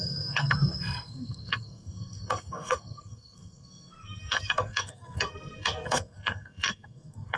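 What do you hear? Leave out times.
Metal spoon clinking and tapping against an aluminium baking pan while butter is spread over a baked cake layer: scattered sharp clicks.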